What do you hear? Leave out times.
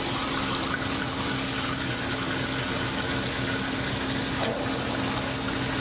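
Used frying oil gushing steadily from a metal hose nozzle into the stainless-steel tank of an ACE Fryrite fryer oil filter machine, splashing as the tank fills, over a constant low motor hum.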